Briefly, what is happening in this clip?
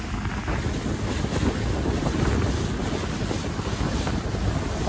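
Wind buffeting the microphone and water rushing past the hull of a small motorboat underway.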